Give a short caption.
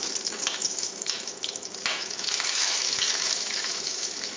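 Flour-dredged cube steaks sizzling in hot vegetable oil in a braising skillet. The sizzle starts suddenly as the first steak goes in, with a few clicks of metal tongs against the pan.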